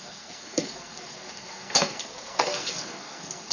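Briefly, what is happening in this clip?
Large kitchen knife slicing on a round wooden chopping block.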